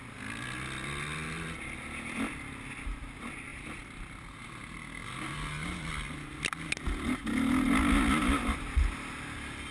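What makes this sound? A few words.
dirt bike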